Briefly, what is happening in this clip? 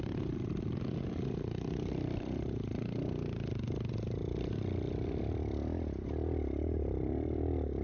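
Dirt bike engine running hard under load as the bike climbs a rough trail, with clatter and scraping from the bike.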